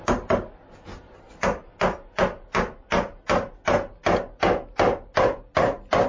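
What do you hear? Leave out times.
Wooden mallet striking a wood-handled chisel, chopping a mortise in a timber beam.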